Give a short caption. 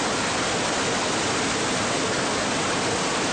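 Small spring-fed waterfall pouring over rock into a pool.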